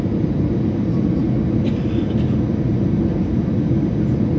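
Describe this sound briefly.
Steady cabin noise inside an Airbus A320-214 airliner: an even rumble of its CFM56 jet engines and the airflow, strongest in the low range and unchanging throughout.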